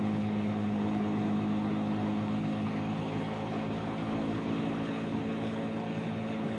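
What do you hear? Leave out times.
Suzuki GSX-S150's single-cylinder engine running steadily at road speed under the rider.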